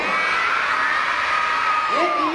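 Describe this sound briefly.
A large crowd of children shouting together in unison.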